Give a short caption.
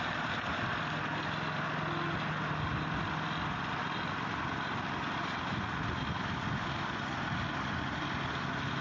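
Diesel engine of a self-loading concrete mixer truck running steadily while its rotating drum discharges concrete down the chute.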